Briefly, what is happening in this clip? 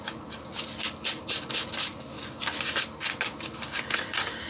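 Paper being handled and rustled by hand.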